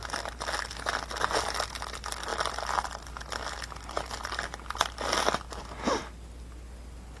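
Thin plastic bag crinkling and rustling as small plastic toy parts are worked out of it: a faint, dense run of little crackles that dies down about six seconds in.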